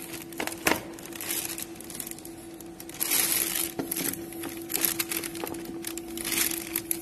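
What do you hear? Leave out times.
Irregular crinkling and rustling as hands handle transformer bobbins with loose copper wire leads, in several short bursts over a steady hum.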